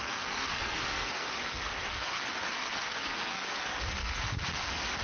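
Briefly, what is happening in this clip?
Fountain jets spraying and splashing into their pool, a steady rush of falling water.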